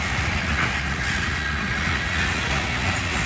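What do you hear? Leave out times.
Freight train of loaded trash container cars rolling past close by: a steady low rumble of steel wheels on rail.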